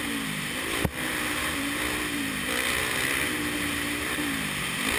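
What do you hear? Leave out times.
Can-Am DS450 ATV's single-cylinder four-stroke engine running hard on the trail.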